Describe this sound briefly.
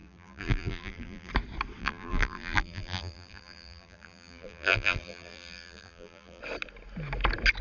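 Underwater sound heard through a camera's waterproof housing.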